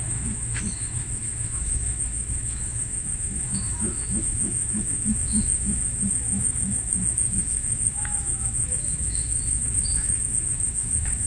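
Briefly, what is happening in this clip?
Steady, high-pitched chorus of rainforest insects at dusk, one unbroken shrill drone, over a low rumble.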